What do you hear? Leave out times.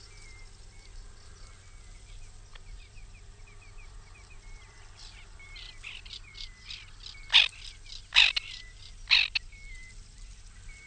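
White-winged terns calling.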